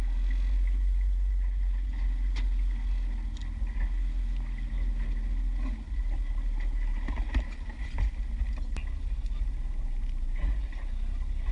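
Steady low rumble of an aluminium fishing boat under way on choppy ocean, its outboard engine running, with a few light knocks.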